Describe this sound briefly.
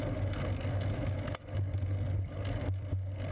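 Steady, loud wind and road-vibration rumble picked up by a seat-post-mounted GoPro Hero 2 on a moving bicycle, with a few brief dips and knocks as the bike goes over bumps.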